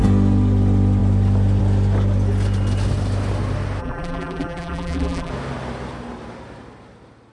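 1966 Chevrolet C20 pickup's engine running as the truck pulls away, its sound fading steadily as it gets farther off.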